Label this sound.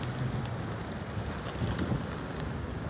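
pigeon wings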